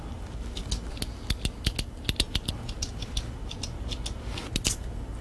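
Ballpoint pen being clicked: small, sharp, irregular clicks that come in quick clusters, over a low steady room hum.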